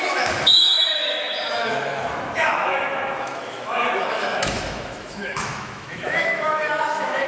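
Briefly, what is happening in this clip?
Indoor basketball game: the ball bouncing on the hard court in repeated sharp knocks, with players calling out to each other. Everything echoes in a large sports hall.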